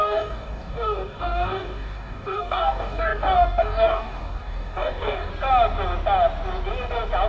三灣國小, Sanwan Township - In the square of the temple
School for earthquake drills, Bird call, Traffic sound, Binaural recordings, Sony PCM D100+ Soundman OKM II
Miaoli County, Taiwan, 15 September 2017